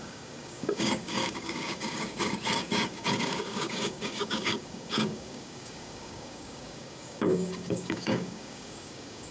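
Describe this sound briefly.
Hard pieces of a black Richlite phone stand clicking, rubbing and scraping against a wooden tabletop as they are handled and set down, in clusters of quick clacks.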